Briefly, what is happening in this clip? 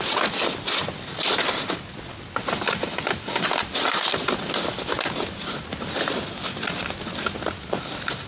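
A sheet of printer paper being folded and creased by hand: irregular crinkles and rustles.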